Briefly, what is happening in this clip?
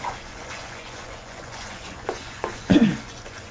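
Coconut cream being poured into a pan of cooking pork panang curry and stirred, the liquid splashing and bubbling. A few utensil knocks against the pan stand out.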